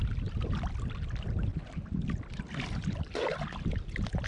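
Seawater sloshing and splashing around people wading chest-deep, with irregular small splashes over a steady low rumble.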